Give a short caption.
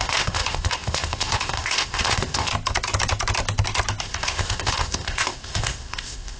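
Fast, continuous typing on the 3D-printed AHEK95 Void Keyboard, with 3D-printed Void switches and keycaps.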